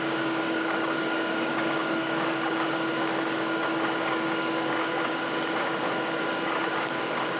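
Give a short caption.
Cabin noise of a Boeing 737-700 taxiing with its CFM56-7B turbofan engines at idle: a steady hum and hiss with several held whining tones, unchanging throughout.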